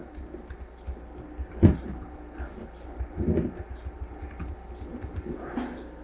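Keys clicking on the small keyboard of an Asus Eee PC 701 4G netbook as a command is typed, slow and irregular with pauses between keystrokes, one louder click about one and a half seconds in.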